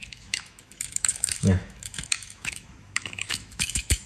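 Small plastic clicks and rattles of a yellow cable plug being handled and fitted into the black connector of a Honda SH smart-key control unit (SCU) board, with scattered sharp clicks throughout.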